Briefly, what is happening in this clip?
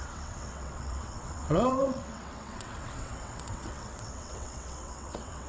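Crickets chirping steadily in a night-time field.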